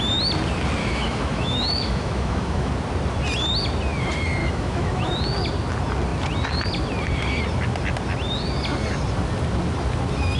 Morasko, close to Campus UAM, Moraskie ponds - swan with cygnets
a pond swarmed with different birds. swan with a few cygnets, ducks and their young, pigeons basking and fighting with each other on a cobbled bank. other bird spices i wasn't able to recognize, acting hostile towards other birds and chasing it away. a few Sunday strollers taking pictures and relaxing at the pond.
Poznan, Poland